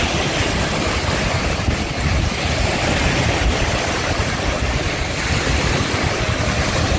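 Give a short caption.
Small waves breaking and washing up a sandy beach in a steady hiss of surf.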